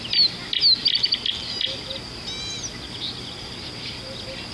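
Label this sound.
birds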